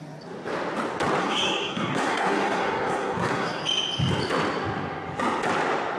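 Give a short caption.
Squash rally.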